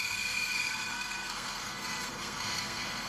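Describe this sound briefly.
Laguna 14-inch bandsaw running while resawing a board.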